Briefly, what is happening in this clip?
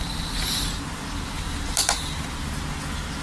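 Sharp plastic clicks from the DSO-150 oscilloscope's tactile push buttons and ADJ rotary encoder knob being worked by hand.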